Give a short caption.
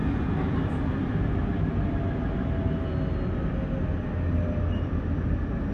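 Tobu 30000 series electric train running, its Hitachi IGBT-VVVF inverter giving thin whining tones that fall slowly in pitch over the steady rumble of wheels on rail, as the train slows.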